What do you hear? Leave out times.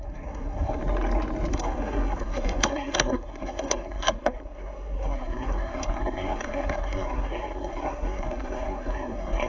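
Mountain bike riding on a paved road, heard from a handlebar-mounted action camera: steady wind noise and tyre rumble with frequent rattling clicks from the bike.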